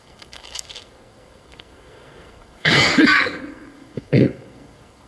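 A man coughing close to the microphone: a longer cough about three seconds in, then a shorter one about a second later.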